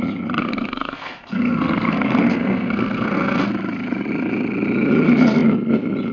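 A low, continuous roar that breaks off briefly about a second in, then runs on and cuts off suddenly near the end.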